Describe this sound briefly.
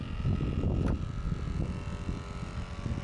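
Toy RC tugboat's small battery-powered electric motor whining steadily.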